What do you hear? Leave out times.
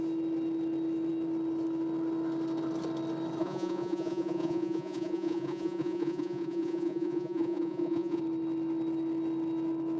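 De-icing fluid spray striking an Airbus A321's fuselage and cabin window, heard from inside the cabin as a hiss over a loud, steady hum.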